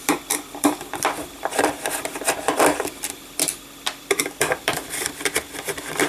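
A small screwdriver backing screws out of a project enclosure's base plate: a run of irregular sharp clicks and taps as the tool, the small screws and the case knock against each other and the desk.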